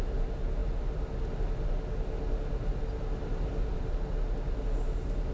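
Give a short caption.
Driving noise inside a Ford's cab: a steady low engine and road rumble.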